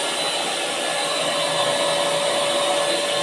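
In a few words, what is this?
paint sprayer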